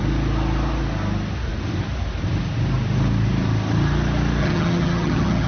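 Ducati Hypermotard 950's L-twin engine running through an Akrapovic GP exhaust, its pitch rising and falling as the throttle is worked.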